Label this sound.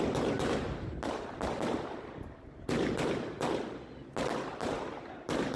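fireworks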